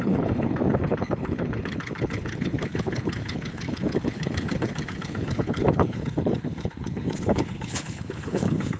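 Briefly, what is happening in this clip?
Kubota RD85 single-cylinder diesel engine of a two-wheel hand tractor running under load with a rapid, even firing beat as it works a flooded rice paddy.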